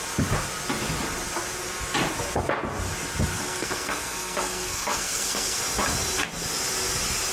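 Irregular wooden knocks and metal clanks as a log is levered into place and clamped on a band sawmill's steel bed, with the loudest thuds bunched a little before the middle, over a steady hiss.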